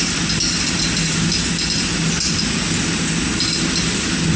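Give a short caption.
Automatic paratha production line running: the electric motors driving its dough-sheeting rollers and conveyor belt give a steady, even low hum, with faint clicking over it.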